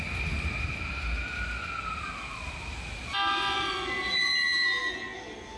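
E231 series electric train sounding its horn for departure: a sudden loud blast of several pitches about three seconds in, lasting about a second and a half, over a steady high tone and low rumble.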